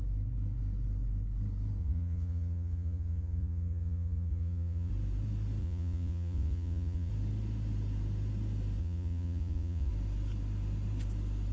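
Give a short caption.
BMW 630i's 3.0-litre petrol straight-six idling, heard from inside the cabin as a steady low hum. It is warming up to test the newly replaced heater water valve.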